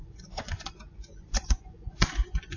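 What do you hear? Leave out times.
Typing on a computer keyboard: irregular keystroke clicks, some in quick runs of several keys.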